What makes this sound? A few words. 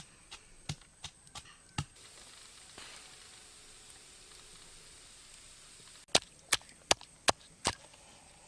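chopping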